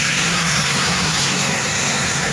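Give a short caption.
Tractor engine running steadily under load, driving a rear-mounted Maschio mulcher that shreds dry crop straw.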